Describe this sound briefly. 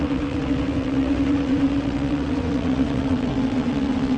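Motors and propellers of a 9-inch FPV quadcopter, heard from a GoPro on board.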